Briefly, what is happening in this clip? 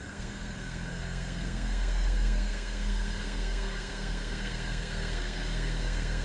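Polaris Sportsman XP 550 ATV engine, fitted with a snorkel, running as the quad drives through river water.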